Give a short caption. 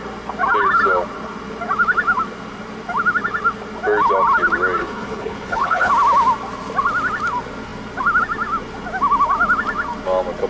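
Agitated birds calling over and over in short, quavering cries.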